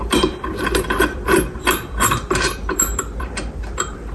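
Irregular metallic clicking and rubbing, two to three clicks a second, as the centre bolt of a Polaris Sportsman's primary drive clutch is run in by hand before torquing.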